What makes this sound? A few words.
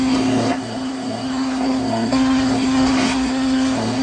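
machine hum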